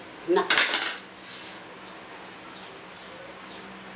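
A knife and cutlery clattering and scraping against a metal serving tray in a short loud cluster about half a second in, followed by a few faint clicks.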